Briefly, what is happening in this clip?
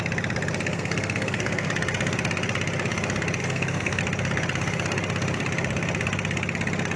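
Small fishing boat's engine running steadily under way, with the wash of water along the hull.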